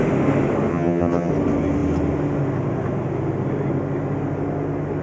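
Ferrari 599 GTO's V12 engine running at a steady low speed, its note slowly getting quieter.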